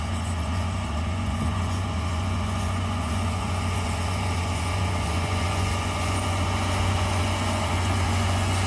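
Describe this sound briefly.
John Deere 4955 tractor's six-cylinder diesel engine running steadily under load while pulling a 30 ft air drill. The engine grows steadily louder as the rig comes close.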